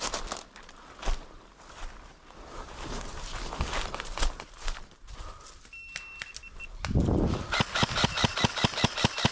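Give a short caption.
Footsteps crunching through dry leaves and brush.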